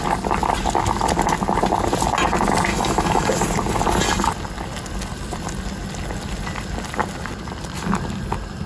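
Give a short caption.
Food cooking on the stove.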